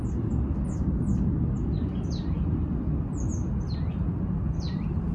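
Small songbirds chirping: a string of short, high chirps that each slide quickly downward, scattered through the whole stretch, over a steady low background rumble.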